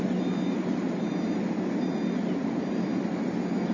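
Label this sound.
reversing beeper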